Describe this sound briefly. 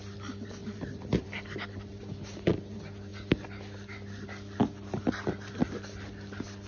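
Shar pei puppies play-fighting.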